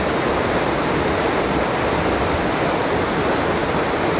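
Fast mountain stream rushing over rocks in whitewater riffles, a steady, even rush of water.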